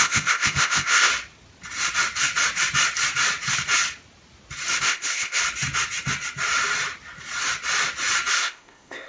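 Sandpaper on a sanding block rubbed in quick back-and-forth strokes along a model glider wing's trailing edge, in four runs with short pauses between them. These are finishing touches, sanding until the black marker lines are gone.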